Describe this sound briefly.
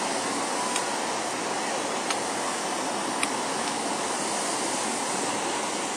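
Steady rushing noise throughout, with a few faint clicks.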